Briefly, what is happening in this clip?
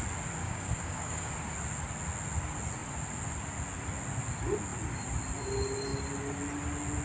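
Steady high-pitched drone of insects, over a low rumble.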